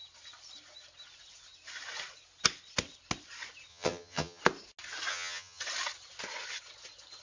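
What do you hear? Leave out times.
A hand trowel working wet concrete: repeated scraping strokes as the cement is spread and smoothed.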